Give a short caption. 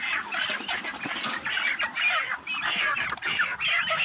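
A flock of broiler chickens squawking and clucking nonstop, many overlapping calls, as the birds are grabbed by hand and moved between crates.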